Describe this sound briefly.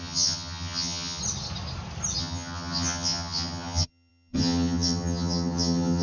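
A colony of baya weavers chattering: a dense, continuous run of rapid, high chirps over a steady low rumble.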